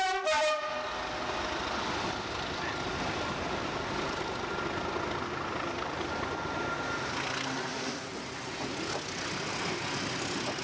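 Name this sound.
diesel train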